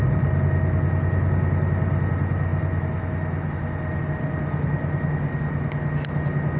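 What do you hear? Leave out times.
Mercedes-Benz Citaro C2 articulated bus engine and drivetrain heard from inside the passenger cabin while the bus drives. The low engine note builds and holds strongly.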